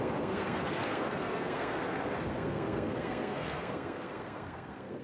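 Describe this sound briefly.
Hitachi 210 excavator's diesel engine running.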